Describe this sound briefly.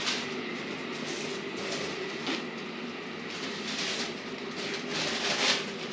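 Steady hum and rumble of bakery machinery running, with a few short papery rustles.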